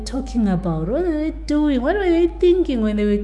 Amakhosi Cultural Centre, Old Falls Rd, Bulawayo, Zimbabwe - this side and that side…
… Thembi continues pinpointing how she wants to re-stage and bring to life the inter-cultural clashes and fusions which the production portraits….
Thembi Ngwabi was trained as an actress at Amakhosi and also become a well-known bass guitarist during her career; now she’s training young people as the leader of the Amakhosi Performing Arts Academy APAA.
The complete interview with Thembi Ngwabi is archived at: